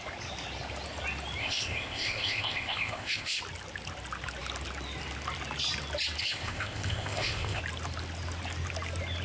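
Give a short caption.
Fieldfares calling.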